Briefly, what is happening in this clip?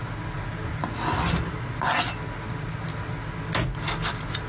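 Steel meat cleaver chopping raw chicken on a wooden cutting board: single sharp chops at irregular intervals.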